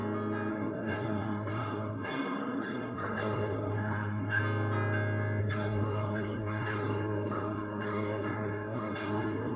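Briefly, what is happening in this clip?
Church bells cast by Prospero Barigozzi in 1928, hung fixed and rung by swinging the clappers by hand in a solemn peal.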